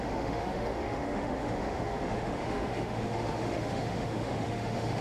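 Bizon Z040 combine harvester running while harvesting: the loud, steady din of its engine and threshing machinery, with a steady low engine hum underneath.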